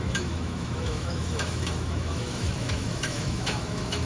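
Food sizzling on a teppanyaki steel griddle while a metal spatula scrapes and taps against the plate, making several sharp clicks over a steady low hum.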